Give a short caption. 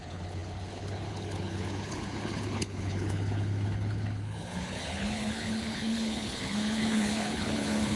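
Nissan Patrol's swapped BMW M57 twin-turbo straight-six diesel working hard up a steep muddy climb.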